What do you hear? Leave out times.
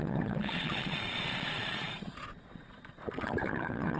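Scuba diver's regulator underwater.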